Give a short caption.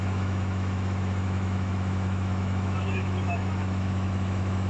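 Fishing boat's inboard engine running at a steady speed under way, a constant low drone, with water rushing past the hull.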